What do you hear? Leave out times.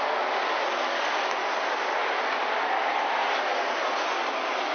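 V8 engines of dirt-track modified race cars running around the oval: a steady, continuous drone of several engines blended together.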